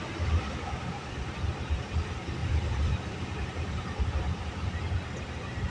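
Engine and road noise of a vehicle driving along a highway, heard from inside the cab: a steady low rumble with tyre and wind hiss.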